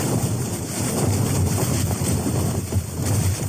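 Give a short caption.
Strong wind gusting against a tent, the fabric buffeting, with sleet hitting the flysheet, heard from inside the tent.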